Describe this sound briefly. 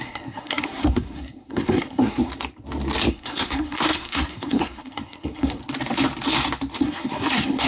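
Masking tape being peeled off a hard plastic RC car body, with irregular crackling and crinkling as the tape tears away and is balled up, and small knocks as the body is handled. There are a couple of short pauses.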